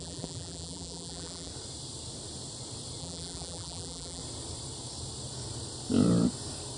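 Steady evening chorus of crickets and other insects. About six seconds in, a short animal call from the next pen cuts through it once.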